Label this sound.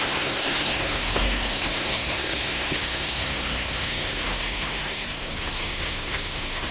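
waterfall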